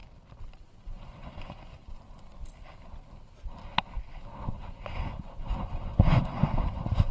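Footsteps on dry, cracked mud, starting about halfway through and getting louder and closer together toward the end, over a steady low rumble.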